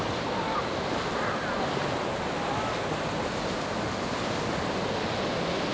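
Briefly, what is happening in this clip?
Sea surf breaking and washing up a sandy beach, a steady wash, with faint voices of a crowd of beachgoers.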